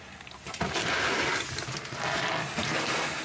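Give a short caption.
Scuffing and rustling of someone climbing down steep stone steps into a narrow tunnel: about four long, hissy scrapes with quieter gaps between.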